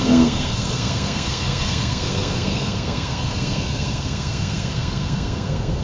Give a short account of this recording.
A nice warm summer Independence Day evening at the Minneapolis/St Paul International Airport Spotters Park. Planes were landing and taking off on 30L (The close runway) 30R and takeoffs on 17 at the time.